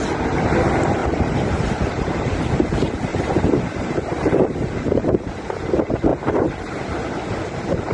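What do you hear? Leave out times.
Wind buffeting the microphone in a steady loud rumble, with bits of crew voices coming through at times.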